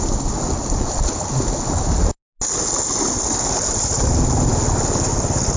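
Wind buffeting the phone's microphone, with choppy lake water lapping against a concrete seawall. The sound drops out completely for a moment about two seconds in.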